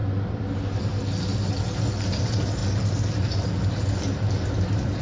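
Breadcrumb-coated veg cutlet deep-frying in hot oil in a wok: a steady sizzle with fine crackling that gets livelier about a second in, over a steady low hum.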